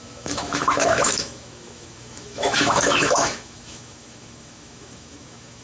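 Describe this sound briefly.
Dog lapping water from a stainless steel bowl, in four short bouts of splashy laps.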